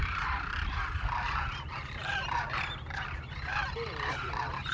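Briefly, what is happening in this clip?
A flock of demoiselle cranes calling, many short calls overlapping without a break.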